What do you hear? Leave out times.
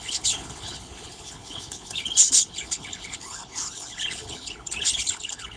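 Budgerigars chattering: rapid high chirps, warbles and squawks.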